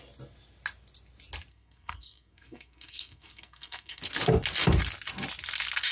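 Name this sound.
plastic packaging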